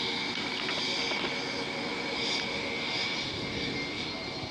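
Rear-mounted twin jet engines of a business jet running at taxi power: a steady high-pitched whine over a low rumble as the jet rolls and turns away.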